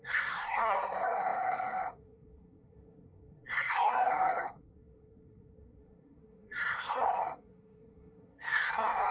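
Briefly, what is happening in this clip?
Snow leopard calling.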